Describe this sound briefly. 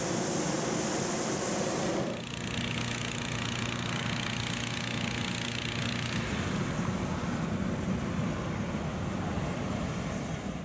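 Hot-air balloon's propane burners firing during hot inflation: a loud, steady rushing roar.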